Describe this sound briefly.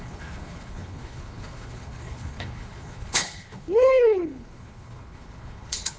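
A wrench clinks against a rear brake caliper bolt.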